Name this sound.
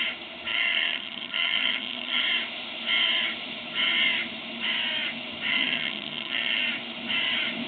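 crow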